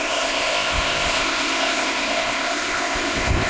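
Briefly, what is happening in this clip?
A swarm of small light-show drones hovering and flying overhead, their propellers making a steady many-toned buzzing hum.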